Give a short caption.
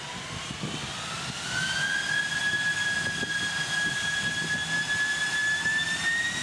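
Boeing 747-400's four General Electric CF6 turbofans running at low thrust with a steady whine as the jumbo taxis onto the runway.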